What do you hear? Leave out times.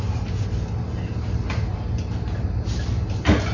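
Light kitchen handling sounds: a few soft knocks and a brief rustle of a cloth over a steady low hum.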